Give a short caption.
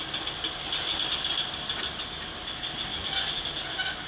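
Loaded covered hopper cars of a freight grain train rolling past on steel wheels, with a steady high-pitched tone above the rolling noise.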